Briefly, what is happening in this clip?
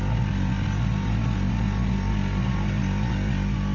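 Backwater tour boat's motor running steadily, an even engine drone.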